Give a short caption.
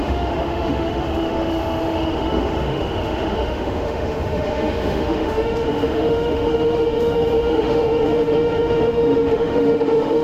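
Tokyo Metro 10000 series subway train heard from inside the car as it pulls out of a station into the tunnel.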